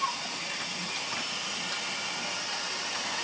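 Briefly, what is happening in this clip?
Zillertalbahn narrow-gauge steam tank locomotive 'Zillertal' moving slowly with its safety valves blowing off.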